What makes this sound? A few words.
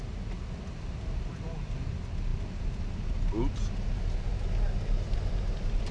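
car interior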